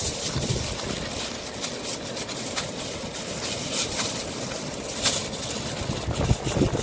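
Aluminium kitchen foil being unrolled from its roll and folded by hand, crinkling in irregular short crackles, over a low rumble of wind on the microphone.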